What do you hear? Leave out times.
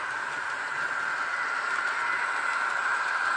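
Märklin H0 Class 247 Vectron model diesel locomotive running on a model railway layout, pulling a train of tank wagons.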